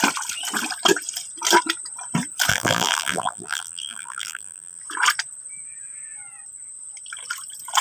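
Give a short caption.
Hands groping and scooping in shallow muddy water and wet mud: sloshing, splashing and squelching in irregular bursts.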